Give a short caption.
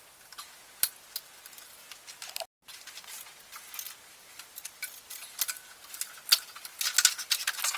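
Hand ratchet clicking and metal tools and bolts clinking while unbolting the alternator, in irregular bursts of quick ticks and clinks, broken by three brief dropouts.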